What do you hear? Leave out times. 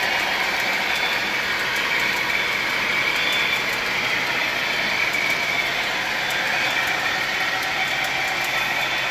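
HO scale model coal hoppers rolling along the track.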